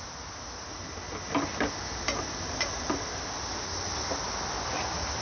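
A few sharp metallic clicks and clinks, clustered about one and a half to three seconds in, as a car's windshield wiper arm is loosened and worked off its spindle by hand.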